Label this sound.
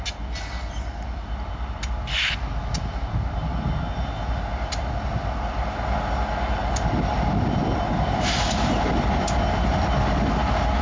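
freight train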